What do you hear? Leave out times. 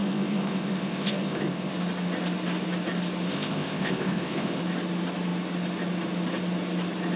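Small airliner's engines running steadily while it taxis, heard from inside the passenger cabin as an even drone with a low hum and a hiss.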